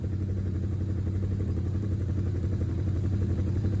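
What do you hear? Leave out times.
A 1980 Yamaha XS400's air-cooled parallel-twin engine running for the first time after a rebuild.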